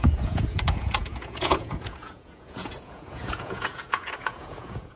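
Scattered light clicks and taps at irregular intervals, the strongest a little under two seconds in.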